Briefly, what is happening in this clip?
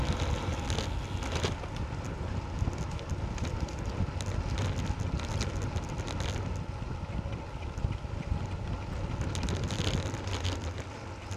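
Wind rushing over the microphone of a bike-mounted action camera at riding speed, with road noise from the tyres on the tarmac lane.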